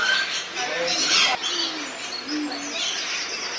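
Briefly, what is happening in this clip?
Rainbow lorikeets chattering and screeching: a busy run of short, harsh, high calls with a few brief whistles.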